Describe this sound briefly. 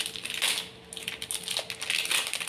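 MoYu Super RS3M 3x3 speedcube with ball core and maglev being turned by hand: quick runs of plastic clicking and clacking from its layers, in bursts with short pauses.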